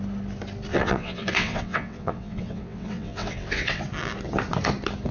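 Folded paper poster crackling and rustling as it is unfolded and opened out by hand, in irregular sharp crinkles.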